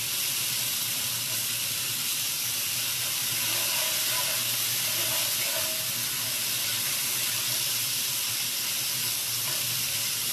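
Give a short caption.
Chicken pieces frying skin side down in a smoking-hot cast iron pan, a steady sizzle as the fat renders from the skin, with a few clicks of a utensil against the pan.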